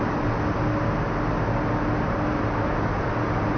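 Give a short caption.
Ice resurfacer running steadily as it circles the rink, a constant engine drone with a steady hum.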